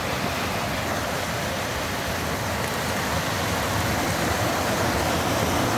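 Steady rushing of shallow creek water running over a gravel riffle, with an uneven low rumble underneath.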